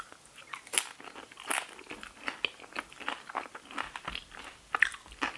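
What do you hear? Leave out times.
Close-miked crunching and chewing of nacho tortilla chips. A few faint clicks come first.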